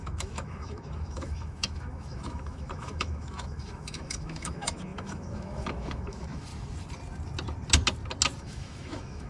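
Small metal clicks and clinks of rear drum brake hardware (shoes, springs and clips) being handled and fitted onto the backing plate, with the sharpest clicks about eight seconds in, over a low steady hum.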